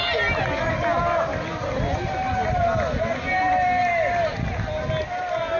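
Many voices shouting and cheering, some in drawn-out calls, as a big pack of cross-country runners streams past on grass, with the footfalls of the crowd of runners underneath.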